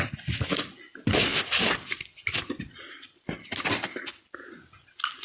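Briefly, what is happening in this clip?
Close-up mouth sounds from someone who has just swallowed a spoonful of Tabasco hot sauce: irregular smacking and clicking of lips and tongue, with short noisy bursts, some rustling of rubbing hands and clothing among them.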